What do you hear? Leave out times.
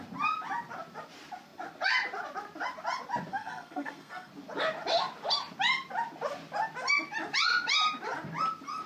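A litter of 17-day-old puppies squeaking and whining.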